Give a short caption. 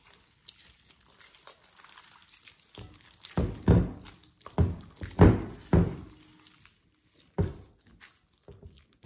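Sticky slime being squeezed and kneaded by hand, making wet squelches and small popping clicks.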